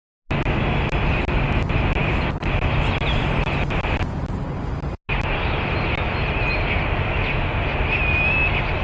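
Steady hum of city traffic picked up by the nest-box microphone of a live falcon cam. The audio cuts out to dead silence at the start, briefly in the middle and near the end as the stream drops, with a faint high chirp just before the last cut.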